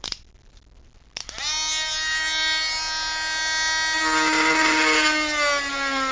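Dremel rotary tool with a Roto-zip bit starting up about one and a half seconds in and running with a faint, steady whine that sags slowly in pitch as it drills into the plastic earmuff. A short rougher grinding patch comes near the middle as the bit cuts.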